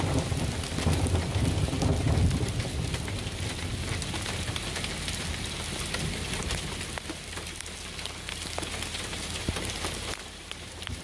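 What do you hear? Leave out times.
Hailstorm pelting down: a dense, steady patter of small ticking impacts mixed with rain.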